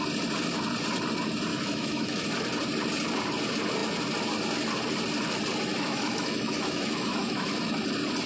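Lift concrete mixer machine running, a steady mechanical drone with a few constant tones that holds at an even level throughout.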